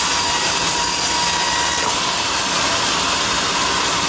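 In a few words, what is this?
sawmill saw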